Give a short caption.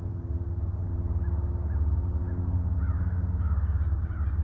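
Birds calling, a short arched call repeated over and over, above a low steady rumble that grows gradually louder.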